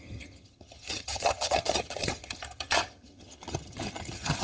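A kraft paper mailer envelope being torn open by hand: a run of ripping and crinkling paper, with two sharp snaps near the middle.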